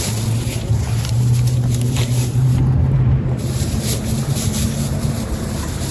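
Metal shopping cart loaded with bagged groceries rolling over concrete pavement: a steady low rumble from the wheels with frequent rattles from the wire basket.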